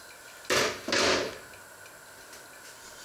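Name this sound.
kitchenware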